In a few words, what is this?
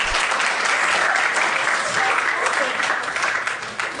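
applause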